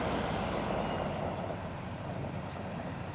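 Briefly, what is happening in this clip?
Oshkosh M977 HEMTT 8x8 truck's Detroit Diesel 8V92 two-stroke V8 diesel as the truck drives past.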